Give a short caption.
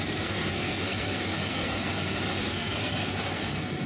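Jet aircraft engine noise: a steady high whine over a low rumble.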